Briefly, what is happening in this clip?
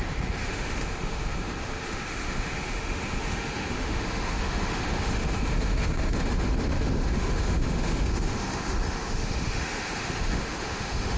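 Traxxas X-Maxx electric RC monster truck heard from its own onboard camera.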